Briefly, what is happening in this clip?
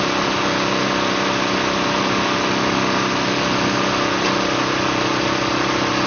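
BMW 330d race car's turbodiesel engine heard from inside the cockpit, running hard at steady high revs.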